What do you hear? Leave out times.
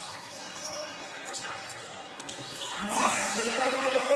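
Basketball game sound from a hardwood court in a hall: the ball bouncing, short sneaker squeaks and players' voices calling out over the arena background.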